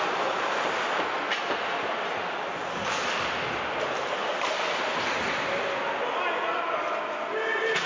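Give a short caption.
Ice hockey play in a large, echoing rink: sharp clacks and thuds of sticks, puck and bodies against the boards, scattered through a steady din of spectators' voices and shouts.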